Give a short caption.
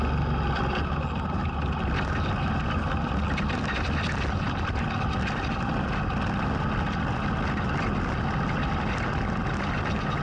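A vehicle's engine running steadily while it drives along a rough gravel track, its note shifting a few times, over a constant rumble of tyre and wind noise.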